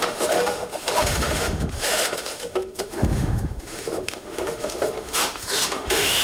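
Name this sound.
saw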